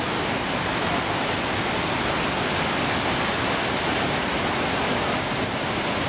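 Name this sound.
waterfall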